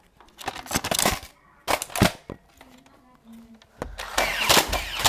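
Nerf N-Strike Stampede ECS, a battery-powered full-auto foam-dart blaster, firing in three bursts: two short ones, then a longer one of about a second and a half, each a rapid run of loud clacks.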